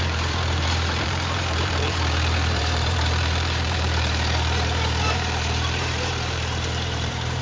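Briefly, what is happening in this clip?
Bulldozer's diesel engine running continuously, its note rising and falling.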